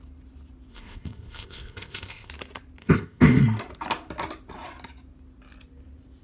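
Plastic packaging crinkling and tearing in quick, irregular rustles as card packs are handled, dying away about five seconds in.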